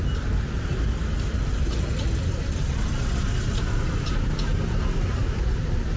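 City street traffic: vehicles passing with a steady low rumble and a few faint clicks and ticks over it.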